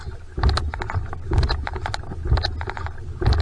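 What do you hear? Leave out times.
Va'a outrigger canoe under steady paddling.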